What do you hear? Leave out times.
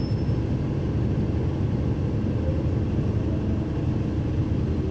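2012 NABI 40-foot transit bus's Cummins ISL9 diesel engine running steadily, heard from inside the passenger cabin with the HVAC off.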